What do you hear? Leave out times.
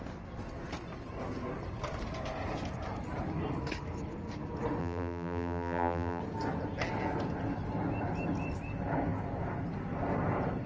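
Outdoor ambience: birds calling over faint, indistinct voices.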